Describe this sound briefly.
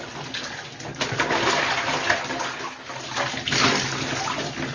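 Water running and splashing while a person washes and scrubs lathered skin and hair with a sponge.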